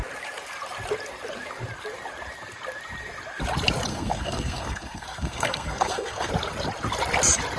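Water lapping and trickling against the hull of a small boat, with light splashes and knocks; it grows louder and busier about three and a half seconds in.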